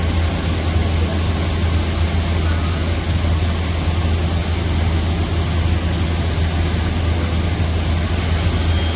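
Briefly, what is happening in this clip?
Mazak VARIAXIS i-700 5-axis vertical machining center running: a steady hiss over a constant low hum from inside the machine enclosure.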